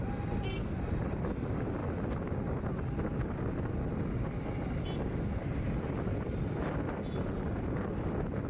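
Steady wind buffeting the microphone and road and engine noise from riding a motorcycle through traffic. Two brief sharp high-pitched sounds come through, about half a second in and again about four and a half seconds in.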